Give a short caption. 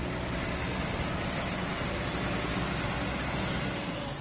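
Heavy dump truck's diesel engine running steadily.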